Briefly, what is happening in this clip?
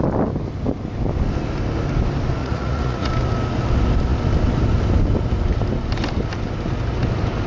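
Motor vehicle noise heard while riding along a town street.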